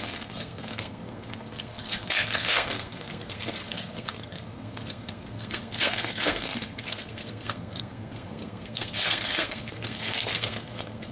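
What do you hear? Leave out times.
Trading-card pack wrappers being torn open and crinkled by hand.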